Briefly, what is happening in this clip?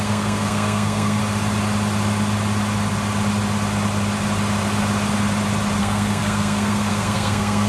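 Steady drone of a Cessna 182T's six-cylinder Lycoming engine and propeller heard inside the cabin, holding one unchanging pitch at approach power.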